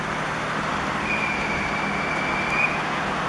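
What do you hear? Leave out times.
Electric train running slowly into a station, a steady rumble of motors and wheels growing slightly louder as it comes closer.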